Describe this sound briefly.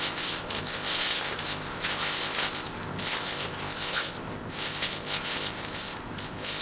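Clear plastic bag crinkling and rustling in uneven bursts as it is pulled and worked off a long rifle.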